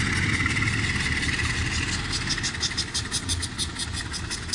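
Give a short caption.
Diesel locomotive engine running under load as the train pulls away, its low steady hum fading gradually.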